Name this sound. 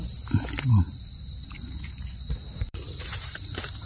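insects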